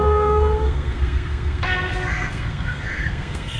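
Passenger train coach running slowly along the track with a steady low rumble, while a multi-note train horn sounds for about the first second and cuts off.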